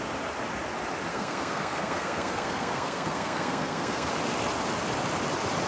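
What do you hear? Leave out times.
Fast mountain creek rushing over rocks, running high with spring snowmelt: a steady, unbroken rush of water.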